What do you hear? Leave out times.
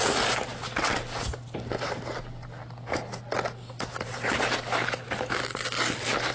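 Cardboard backing of a toy blister pack being torn and scraped off by hand, in many short irregular rips and scratches.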